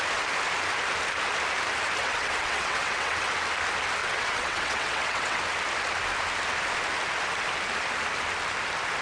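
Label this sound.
audience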